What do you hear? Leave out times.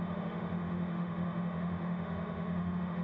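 Steady motor and propeller buzz of a DJI Phantom quadcopter, picked up by the camera riding on it. The pitch shifts slightly as the drone manoeuvres.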